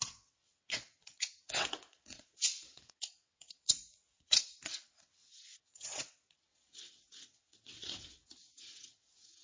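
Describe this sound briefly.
Small neodymium magnetic balls clicking and snapping together in irregular bursts, with longer scraping stretches as slabs of balls slide against a plastic card and against each other.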